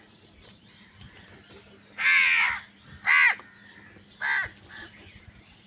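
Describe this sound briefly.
House crows cawing while feeding together.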